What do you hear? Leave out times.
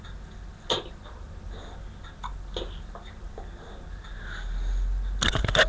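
A dog snuffling and shifting about at close range, with scattered sharp clicks and rustles.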